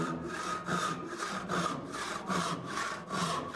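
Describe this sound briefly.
Hand saw with properly set teeth cutting a board in steady, even back-and-forth strokes. Each stroke rasps freely through the kerf without binding.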